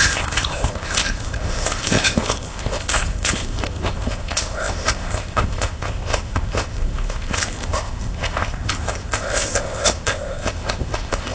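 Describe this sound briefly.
Crisp papad being crunched and chewed with rice, along with crackles of the papad being broken up by hand on the plate: many sharp, irregular crunches.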